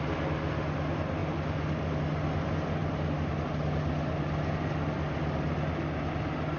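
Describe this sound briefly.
Maxxi Bimo 110 Plus rice combine harvester running steadily under load as it cuts and threshes ripe rice: an even, low engine drone with the whir of its threshing machinery.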